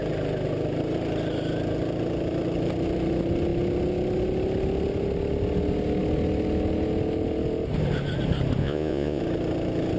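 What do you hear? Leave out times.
Racing kart's engine at full race pace, heard onboard. Its pitch climbs and falls as it accelerates out of corners and eases into them.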